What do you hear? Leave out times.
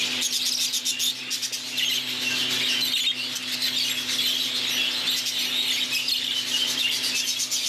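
Many budgerigars chattering and chirping continuously, with a steady low hum underneath.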